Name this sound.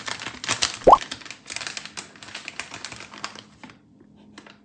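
packaging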